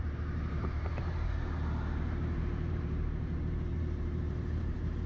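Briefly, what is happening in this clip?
Steady low drone of a car cruising at constant speed, heard inside the cabin: engine and road noise with a steady hum and its overtones.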